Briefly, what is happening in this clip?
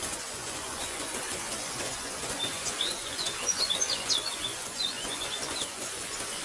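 Steady rain falling, with birds chirping over it.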